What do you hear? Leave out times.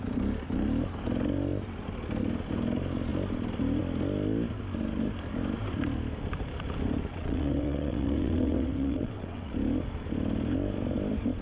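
KTM 300 XC two-stroke dirt bike engine being ridden hard over rough ground, revving up and falling back again and again.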